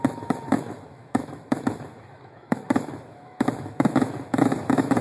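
Aerial firework shells bursting in a rapid barrage, single sharp bangs at first and then a dense crackling run of reports in the last couple of seconds, the loudest part. A faint short whistle sounds about three seconds in.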